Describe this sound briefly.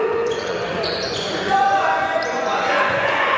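Basketball game in a gym: a ball dribbling on the hardwood floor and players' and spectators' voices, echoing in the large hall.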